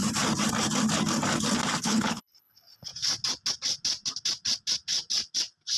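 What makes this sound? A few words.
hand saw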